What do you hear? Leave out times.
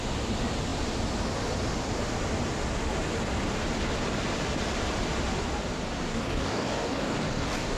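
Sita Falls waterfall: a steady rush of falling water.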